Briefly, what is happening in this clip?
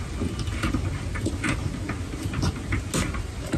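Scattered small plastic clicks and taps from a ring light tripod head and its mount being handled and adjusted.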